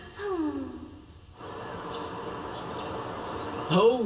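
A voiced sigh that falls in pitch, about half a second in, followed by a faint steady background.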